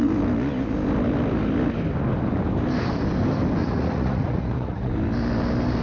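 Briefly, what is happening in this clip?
Motocross motorcycle engine under race throttle, revving up and backing off again and again.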